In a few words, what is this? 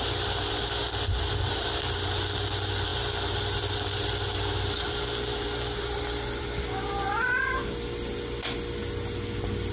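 cat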